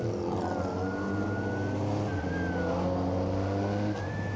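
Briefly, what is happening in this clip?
Motorcycle engine running under way, its note rising under the throttle and dropping at each gear change several times.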